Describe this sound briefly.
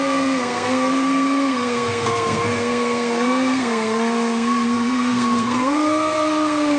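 A vehicle or farm machine engine running under changing load.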